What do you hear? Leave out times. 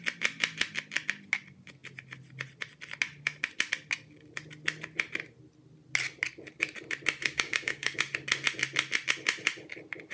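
Kitchen knife cutting on a plastic cutting board.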